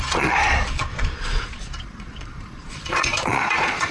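Ratchet wrench clicking and steel clinking as the bolts of a Horsch seed drill's disc blade are worked loose, in a few sharp metallic clinks with scraping between, the loudest cluster about three seconds in.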